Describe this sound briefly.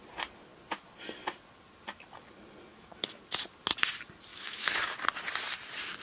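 Metal spoon digging into the icy soda-flavoured shaved ice and vanilla lacto-ice of a Glico Smile Plus Soda Float cup.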